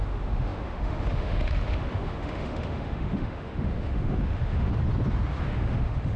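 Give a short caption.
Wind buffeting an outdoor microphone, a low uneven rumble that rises and falls in gusts.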